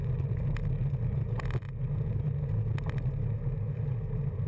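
Rally car engine running hard at a steady pitch, heard from inside the car on a gravel road. A few sharp ticks come through, the loudest cluster about one and a half seconds in, followed by a brief dip in level, and another tick about three seconds in.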